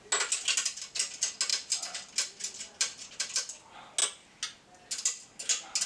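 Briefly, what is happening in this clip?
Ratchet handle with an 8 mm socket clicking rapidly as it tightens the nuts on a metal hose reel frame, in long runs of fast clicks with short pauses between them.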